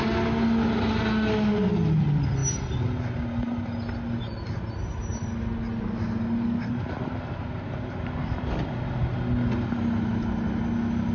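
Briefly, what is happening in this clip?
Rear-loader garbage truck (Mack LEU with a Heil 5000 body) running at idle.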